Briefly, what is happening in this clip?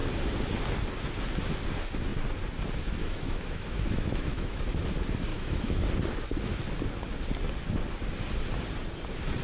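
Wind buffeting the microphone during a downhill ski run, over a steady hiss of skis sliding on snow.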